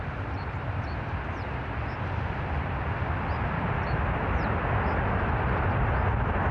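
Boeing 747 freighter's four jet engines during its landing rollout: a steady rushing roar that grows gradually louder from about two and a half seconds in.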